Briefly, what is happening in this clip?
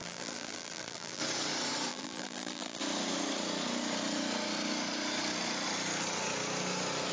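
MVS 75 ds road marking machine at work: its small engine runs steadily while the pneumatic gun sprays cold paint under pressure with a strong hiss.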